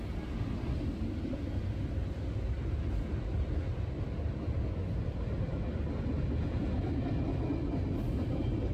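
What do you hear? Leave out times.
Freight cars of a manifest train rolling past: a steady, loud rumble of steel wheels on rail with clickety-clack over the joints.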